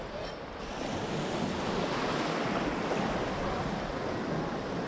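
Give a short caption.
Shallow ocean surf washing and swirling around the legs of someone wading, with wind on the microphone.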